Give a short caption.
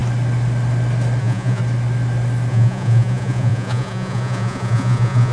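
Old gas furnace running with its burners lit, giving a steady low hum, fired for a combustion test.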